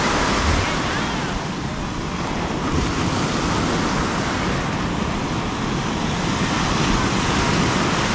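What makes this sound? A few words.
ocean waves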